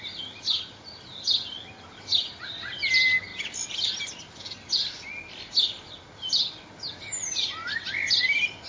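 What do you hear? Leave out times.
Small garden songbirds chirping and twittering, many short sharp calls in quick succession mixed with warbling phrases.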